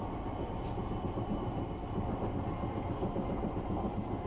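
Inside the motor car of an SMRT C651 train running at speed: the steady rumble of wheels on the rails mixed with traction-motor noise, with faint high tones held steady.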